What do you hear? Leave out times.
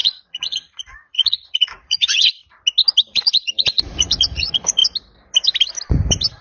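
European goldfinch singing: a rapid, continuous twittering of high chirps and trills with brief pauses.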